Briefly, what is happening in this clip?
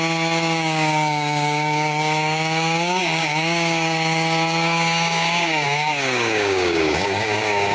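Petrol chainsaw running at high revs while ripping lengthwise through a thick wooden slab to cut square timber. The engine note holds steady.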